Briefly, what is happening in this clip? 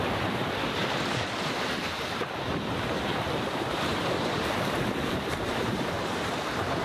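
Ocean waves lapping a sandy shore: a continuous rush of surf that swells and eases.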